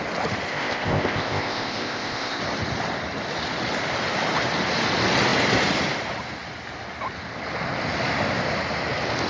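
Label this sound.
ocean waves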